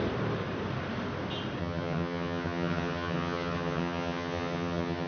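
Steady street traffic noise: the running engines of motorcycles and cars passing close by, with a brief high squeak about one and a half seconds in.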